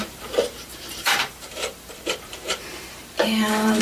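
A few sharp snips of small craft scissors trimming stray bits from the cut edge of a plastic soda bottle, irregularly spaced, the loudest about a second in.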